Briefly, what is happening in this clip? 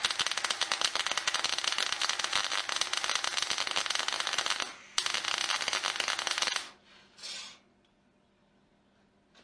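Electric arc welding on steel.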